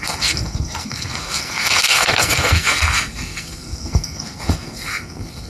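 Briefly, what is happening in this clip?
Cocker spaniel puppies and their mother shifting about on fleece bedding.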